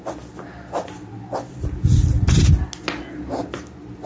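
Pencil drawing lines on a sheet of paper: short scratchy strokes and light taps, with a louder, dull rustle of the paper being handled about two seconds in.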